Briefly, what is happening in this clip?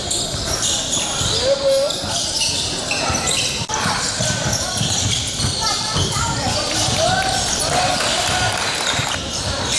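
Basketballs bouncing on a gym's wooden court in repeated knocks, with players' scattered voices, during basketball play.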